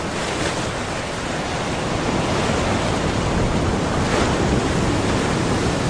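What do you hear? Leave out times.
Ocean surf: waves breaking and washing in a continuous rush that swells and eases.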